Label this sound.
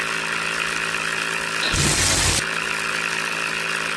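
cement mixer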